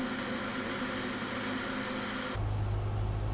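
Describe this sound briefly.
Cessna 172's engine and propeller droning steadily during final approach.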